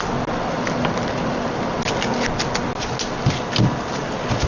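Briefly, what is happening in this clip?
Light taps and handling noises of a slab of pulled sugar candy being pressed and rolled on a work table by gloved hands.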